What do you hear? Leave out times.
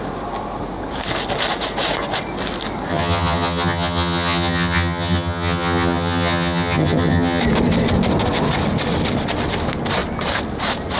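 Pure-bristle paintbrush scrubbing liquid rust converter into a rusty wrought-iron gate rail: a scratchy rubbing of bristles on metal, in uneven strokes.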